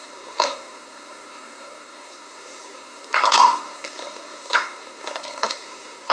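Kitchen handling noise from plastic cups and a plastic measuring jug on a stone countertop. It starts with a click, then a louder plastic clatter about three and a half seconds in, a knock and a few small taps, over a faint steady hum.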